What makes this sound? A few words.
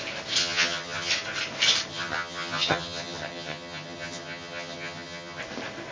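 dog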